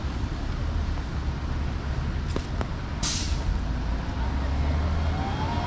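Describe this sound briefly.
Rainy city street traffic: a steady hiss of rain and tyres over the low rumble of engines.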